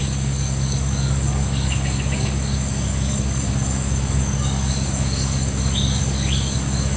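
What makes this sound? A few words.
insects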